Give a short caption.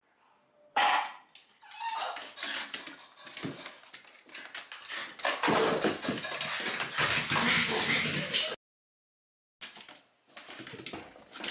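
Small mame-shiba (miniature Shiba Inu) dog barking and whining in several short stretches, broken by sudden silent gaps.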